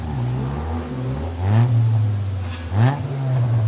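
Rally Toyota Yaris engine revved in three short bursts at low speed, each time the pitch jumping up and falling back, with steadier low running in between.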